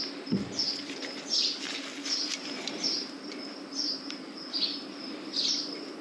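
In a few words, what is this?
chirping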